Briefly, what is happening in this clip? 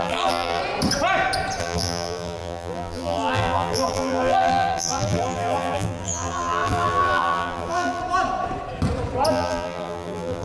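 Players' voices calling out across a large, echoing gymnasium, with a basketball bouncing on the hardwood court in short, sharp knocks.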